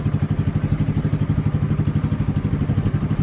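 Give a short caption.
Boat engine running steadily, a constant low drone with no change in speed.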